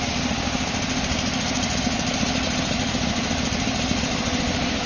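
An engine running steadily at an even speed: a constant low hum with a rapid, even pulse.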